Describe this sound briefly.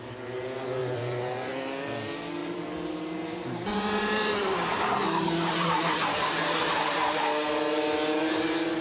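Several racing karts' two-stroke engines revving hard on a circuit, their high-pitched notes rising and falling as the karts accelerate and brake through the corners. The sound changes abruptly several times.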